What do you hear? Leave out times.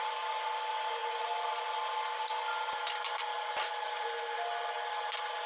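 Scattered light clicks and taps of kitchen dishes and utensils being handled on a counter.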